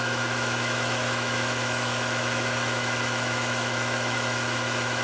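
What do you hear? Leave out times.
Small metal lathe running steadily while a twist drill in the tailstock chuck bores into the metal stem of a knob.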